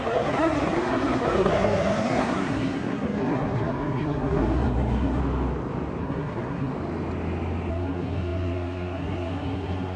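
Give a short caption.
Intercity coach driving past at speed.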